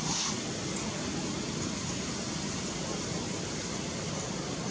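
Steady outdoor background hiss and rumble, with one short, sharp high squeak about half a second in.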